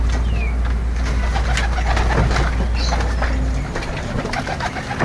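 Domestic pigeons cooing, with a few light taps.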